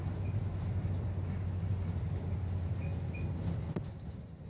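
Inside a moving London double-decker bus: a steady low drone of engine and road noise, with a sharp click about four seconds in, after which the drone drops a little.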